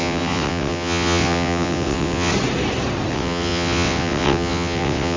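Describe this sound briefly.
Factory machinery running steadily: a loud, continuous low mechanical noise with a few faint clicks.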